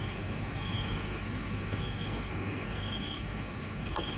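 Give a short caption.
Night insect chorus: a steady high-pitched trill of crickets.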